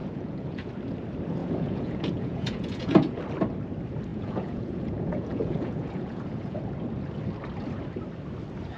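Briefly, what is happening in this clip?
Wind on the microphone and water lapping against a small boat's hull on the drift.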